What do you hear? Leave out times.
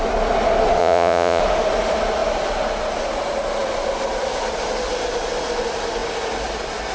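Subway train running, heard from inside the car: a steady rumble and rush with a whine that slowly drops in pitch.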